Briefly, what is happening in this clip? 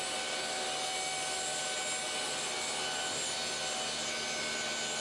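Table saw running and trimming a thin strip, about 1/16 inch, off the edge of a wooden cabinet door pushed through on a sled: a steady motor whine over the noise of the blade cutting.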